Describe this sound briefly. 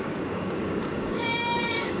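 Two high-pitched bleats from a young animal.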